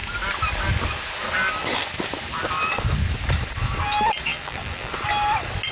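Fowl calling repeatedly in short honking calls in the background, while a man slurps and chews instant noodles close to the microphone. Cutlery clicks sharply against the bowl twice near the end.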